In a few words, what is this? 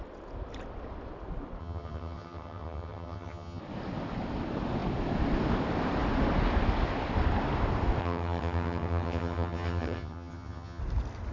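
river water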